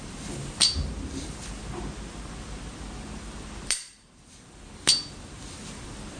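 S. T. Dupont Ligne 1 gas lighter's lid snapping: three sharp metallic clicks, about a second in, near four seconds and just after five seconds. The first and last clicks ring briefly with the lighter's high 'ping'.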